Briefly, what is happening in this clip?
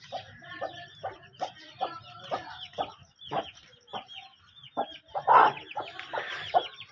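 Domestic chickens calling: a hen clucking in short calls while chicks peep over it in quick, high, falling chirps.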